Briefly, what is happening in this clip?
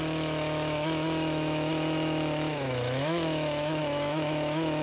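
Stihl MS 462 two-stroke chainsaw at full throttle, ripping lengthwise through a dry walnut log under its own weight; the engine note sags briefly a few times as the chain bites.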